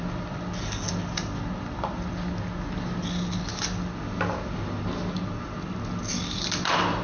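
A baby monkey biting and chewing crisp red fruit: a few small crunches and clicks, then one loud crunchy bite about a second before the end, over a faint steady low hum.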